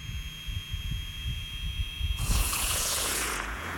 Sound effects > Objects / House appliances
Milk frother run. Several ons and offs. Then froths milk.
milk, latte, frother, appliance, froth, whir, coffee